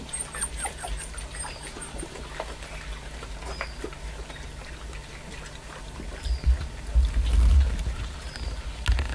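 African wild dog pups squeaking faintly and scuffling as they tug at and chew pieces of meat, with small clicks throughout. A low rumble swells about seven seconds in, and there is a sharp click about nine seconds in.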